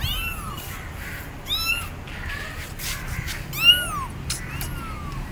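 Young kittens meowing again and again: about six short, high calls that rise and fall in pitch, the loudest about two-thirds in. These are the loud calls of abandoned kittens crying for their mother.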